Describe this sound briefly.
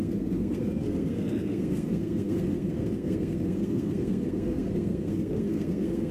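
Jet airliner's engines and the rolling of its wheels on the runway during the takeoff roll, heard inside the passenger cabin as a loud, steady low rush.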